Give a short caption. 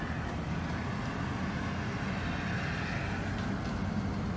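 Combine harvester's diesel engine and threshing machinery running steadily with a constant low hum while it harvests rice.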